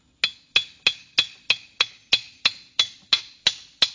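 A trotline stake being driven into the riverbank with a dozen steady hammer blows, about three a second, starting about half a second in.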